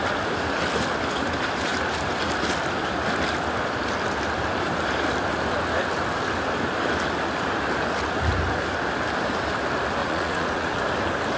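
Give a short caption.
Shallow river rushing over rocks in a riffle: a steady, even rush of flowing water.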